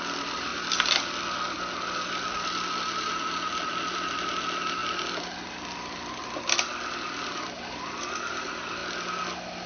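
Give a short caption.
Black and Decker 4.8 V cordless Dustbuster stick sweeper's small battery motor running with a high whine.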